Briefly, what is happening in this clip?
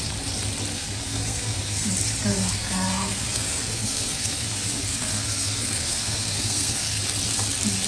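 Large prawns and shellfish sizzling in butter on a tabletop grill plate: a steady frying hiss.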